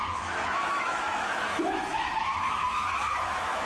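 Several drawn-out, wavering vocal cries over loud crowd noise.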